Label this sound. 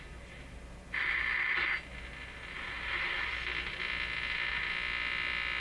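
radio static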